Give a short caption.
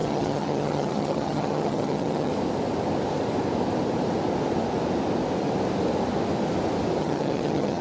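River current flowing fast, a steady even wash of moving water.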